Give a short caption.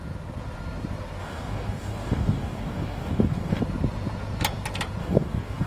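Pickup truck's 5.8L V8 idling, with several sharp clicks and knocks.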